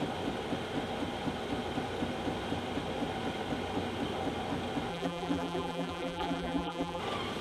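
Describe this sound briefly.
Miele 6310/6350 bean-to-cup espresso machine making a macchiato. It runs with a steady mechanical hum.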